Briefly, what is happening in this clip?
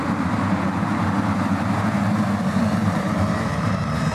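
A field of motocross dirt bikes running together at a race start: a loud, steady mass of engine noise with no single bike standing out.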